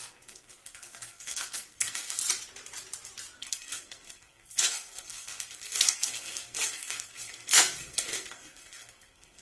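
Foil wrapper of a Panini Mosaic trading-card pack crinkling in irregular bursts as it is handled and torn open, with the sharpest crackle a little past the middle.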